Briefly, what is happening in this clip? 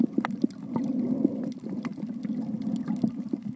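Underwater sound picked up by a camera in the sea.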